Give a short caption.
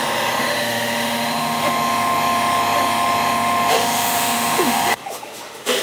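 A steady machine hum with an even pitch.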